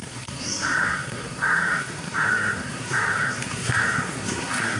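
A bird calling six times in a row, faint short calls evenly spaced about two-thirds of a second apart, with a few faint high chirps from smaller birds.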